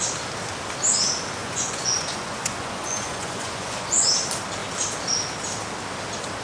Olema Valley forest ambience
dripping tree sounds in the quietude of Olema Valley near Point Reyes